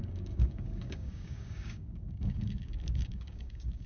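A car engine working hard under acceleration as the car speeds up a snowy, icy driveway, heard from inside the cabin. There is a sharp thump about half a second in and a few lower bumps later on.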